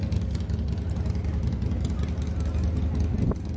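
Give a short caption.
Small plastic skateboard's wheels rolling over a concrete sidewalk, a steady low rumble.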